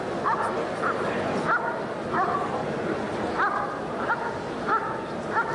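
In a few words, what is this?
dog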